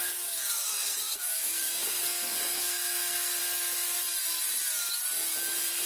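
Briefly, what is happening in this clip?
Table saw starting up and ripping thin strips off a wooden board.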